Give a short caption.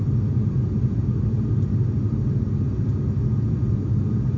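Steady low drone of an ATR 42's twin turboprop engines and propellers, heard inside the passenger cabin in flight, with a faint steady whine above it.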